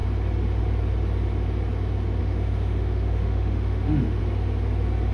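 Steady low rumble with a pulsing hum and no speech.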